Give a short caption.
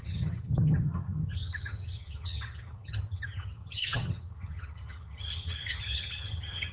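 Long-tailed macaques giving short, sharp, high-pitched squawking calls over and over, alarm at a snake on the ground.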